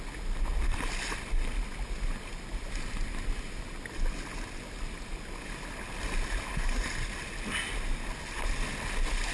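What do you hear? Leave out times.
River water rushing and sloshing around a wading angler, close to the camera, with frequent irregular low thumps on the microphone.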